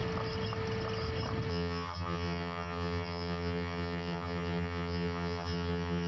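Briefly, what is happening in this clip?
ATV engine running steadily while riding over a rough, rocky trail, heard from on board the quad, with a steady high whine held throughout and a few knocks and rattles from the ride.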